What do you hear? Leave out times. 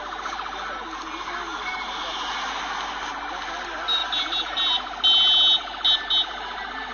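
Vehicle siren with road noise from a moving vehicle, played back through a phone's speaker.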